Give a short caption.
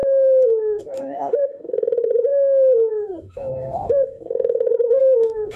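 Barbary dove (burung puter) giving its laughing call.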